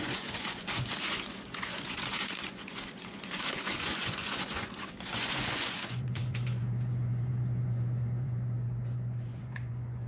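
Plastic bag crinkling and rustling as it is handled in gloved hands, irregular for about six seconds. Then it cuts to a steady low hum.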